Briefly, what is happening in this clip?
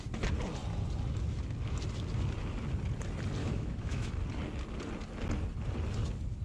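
Strong gusty wind buffeting a chest-mounted action camera's microphone, a steady low rumble, over the noise of a mountain bike rolling down a wet trail.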